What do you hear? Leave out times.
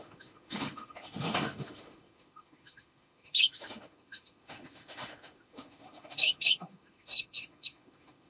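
Scarlet-chested parrots giving short high chirps in several quick bursts.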